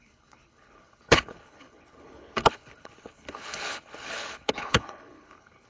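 Sharp knocks and bumps against the camera, with rustling of bedding in between, as a small dog scrambles over a girl on a bed and the camera is jostled: about four knocks, two of them close together near the end.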